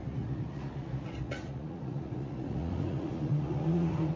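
Cooking oil poured into an empty aluminium pot (degchi), splashing onto the metal bottom, over a steady low background hum that swells near the end. A single sharp click about a second in.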